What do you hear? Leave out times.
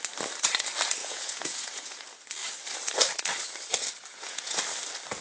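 Footsteps crunching and crackling in dry, deep-cold snow as a person climbs a wooded slope.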